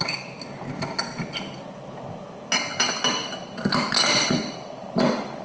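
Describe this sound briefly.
Polished metal parts of an electric coffee grinder being fitted together by hand: scattered clicks, clinks and knocks of metal on metal, with quiet gaps between.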